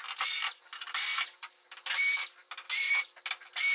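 Small orange Black+Decker-style cordless screwdriver running in short whirs about a second apart, each rising quickly to a steady whine, as it backs screws out of a TV's plastic back panel.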